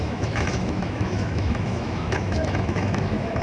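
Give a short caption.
Small magnetic balls clicking together and against a hard tabletop as they are snapped into rows by hand: a few scattered soft clicks.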